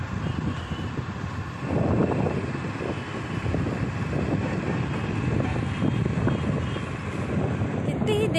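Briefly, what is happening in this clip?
Wind rushing over the microphone and road noise from a moving two-wheeler.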